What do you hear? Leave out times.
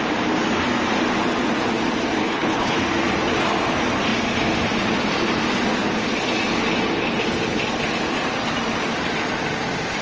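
Bagging baler machinery running.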